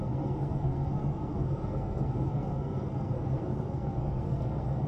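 Ventilation fan running with a steady low hum and an even hiss.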